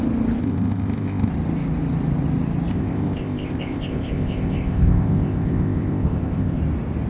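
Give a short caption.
Steady road traffic noise from cars and motorcycles passing on the road beside a railway level crossing, with short high chirps now and then.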